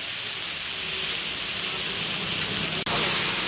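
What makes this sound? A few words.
griddle sizzling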